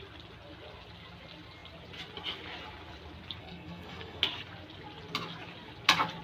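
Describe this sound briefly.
Pork adobo simmering in a wok with a steady bubbling hiss.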